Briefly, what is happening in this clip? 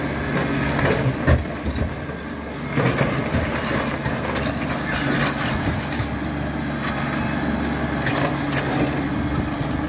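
Compact tractor engine running under load as its front loader pushes into an old wooden and brick building, with wood cracking and debris knocking as the structure gives way.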